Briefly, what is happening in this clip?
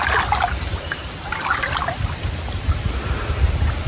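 Water splashing and trickling in irregular bursts as a wet cast net is hauled in through shallow river water.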